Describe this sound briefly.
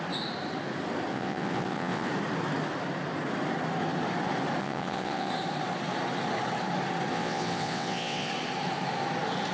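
Several go-karts running together in an indoor hall.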